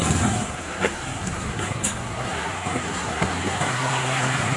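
An engine running nearby as a steady low hum, with a single short knock about a second in.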